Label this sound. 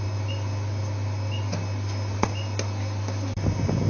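pitching machine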